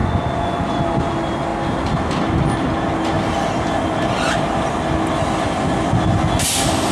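Class 66 diesel-electric freight locomotive approaching at the head of a freight train, its engine running steadily under a rumble of wheels on rail. A short burst of hiss near the end.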